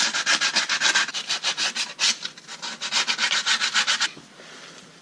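Sandpaper rubbed by hand on the Jeep transfer case's rear output housing, in fast, even back-and-forth strokes, to clean up the surface for a new output seal. The strokes stop a little over four seconds in.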